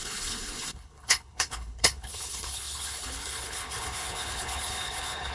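Trigger spray bottle of glass cleaner squirting three quick times onto a mirror, short hissing bursts about a second in, followed by a low steady room hiss.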